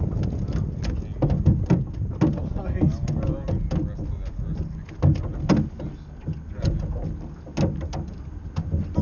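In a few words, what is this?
wind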